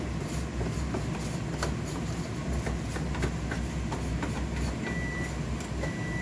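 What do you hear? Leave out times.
Leftover stew being scraped out of a plastic container into a frying pan with a wooden spoon, making scattered light taps and clicks over a steady low hum.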